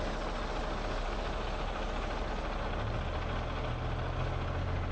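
Heavy diesel engine of a Peterbilt rotator tow truck idling with a steady low clatter, its engine speed stepping up about three seconds in.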